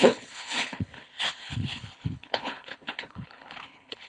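Paper and plastic packaging of a Pokémon trading card blister pack being handled and peeled: irregular rustling and crinkling with a few dull knocks as the pack is pushed against the desk, while it resists being opened.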